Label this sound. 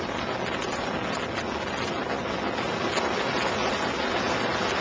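airplane engine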